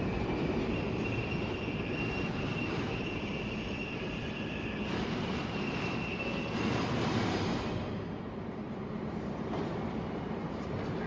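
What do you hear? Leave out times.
An R32 New York City subway train pulling into an underground station: steel wheels rumbling on the rails.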